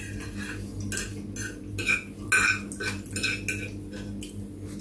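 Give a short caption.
Metal fork scraping and clinking against a ceramic plate, picking up the last pieces of pasta, in irregular clusters of light ringing clinks.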